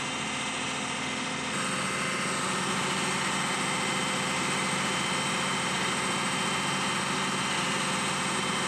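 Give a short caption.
Doosan tracked excavator's diesel engine running steadily.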